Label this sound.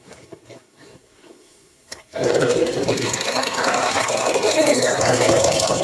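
sewing machine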